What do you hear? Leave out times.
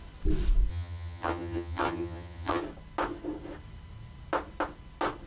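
Chalk writing on a blackboard: irregular short, sharp taps and scrapes as an equation is written out.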